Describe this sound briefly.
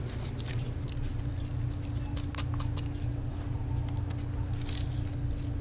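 Steady low hum with a constant tone from store machinery.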